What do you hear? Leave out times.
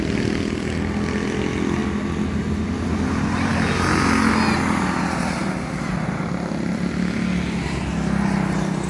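Several quarter midget race cars' small single-cylinder engines running at speed around a dirt oval.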